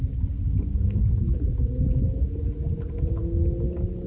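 Wind rumbling on the microphone in an open fishing boat, with a faint steady hum underneath.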